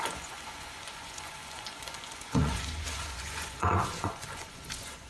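Chopped onions sizzling faintly in oil in a non-stick wok while a silicone spatula stirs them, with a few short knocks and scrapes of the spatula against the pan, the loudest just after three and a half seconds in.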